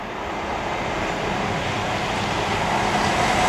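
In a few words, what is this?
diesel train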